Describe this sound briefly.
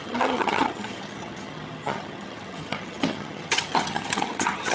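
Small cardboard box being handled and emptied by hand: scattered scrapes, taps and knocks of cardboard and the parts inside.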